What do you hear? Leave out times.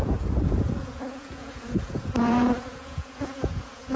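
Honey bees buzzing around an opened hive as its frames are worked loose and lifted, with a few knocks of the hive tool against the wooden frames.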